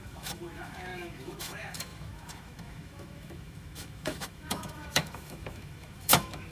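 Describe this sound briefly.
Several sharp clicks and knocks from the opened inkjet printer's carriage and ink-tube parts.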